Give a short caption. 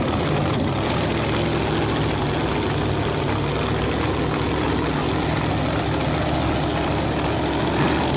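Supercharged Pro Mod drag car engine idling loudly and roughly.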